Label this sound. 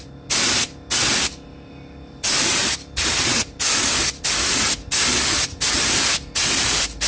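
paint spray gun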